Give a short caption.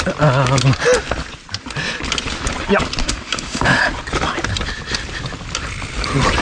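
Mountain bike ridden down rocky forest singletrack.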